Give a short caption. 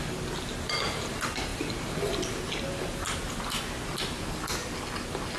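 A person chewing a mouthful of ramen noodles, with scattered light clicks of chopsticks and a metal spoon against a ceramic bowl.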